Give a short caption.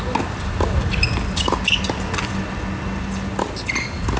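Tennis rally on an outdoor hard court.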